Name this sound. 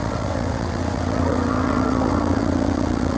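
helicopter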